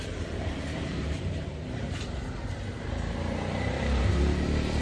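A motor vehicle engine running close by amid street noise, growing louder about four seconds in.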